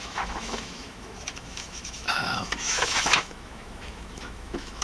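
Pages of a hardcover book being turned by hand: paper rustling and brushing in a few short bursts, the loudest about three seconds in.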